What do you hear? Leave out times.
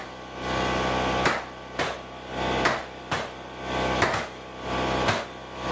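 Pneumatic hardwood floor nailer struck with a mallet, driving nails through 3/4-inch hardwood flooring boards.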